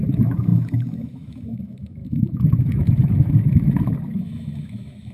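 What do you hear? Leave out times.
Underwater ambience: a low, crackly rumbling and gurgling water noise that swells and fades.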